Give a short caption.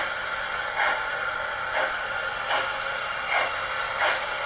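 Model railway train pulling away: a steady whir.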